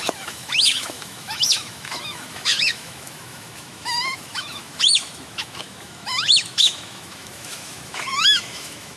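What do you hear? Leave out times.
Baby macaque screaming and squealing in distress, as it is kept from nursing.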